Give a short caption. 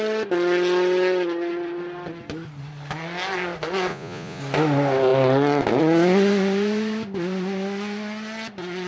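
Rally car engines at stage speed as cars pass one after another.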